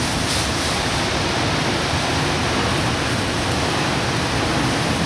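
Strong wind blowing, a steady rushing noise with a heavy low rumble of the wind buffeting the microphone.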